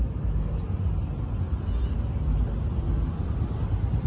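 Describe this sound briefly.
Steady low rumble of road traffic and street noise, with no single clear event standing out.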